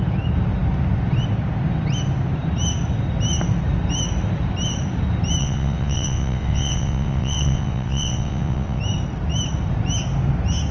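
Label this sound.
bird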